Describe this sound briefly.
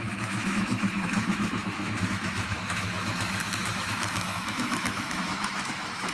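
N gauge model trains running on the track: a steady whirr of small electric motors and wheels over the rails, with rapid fine clicking and a low hum.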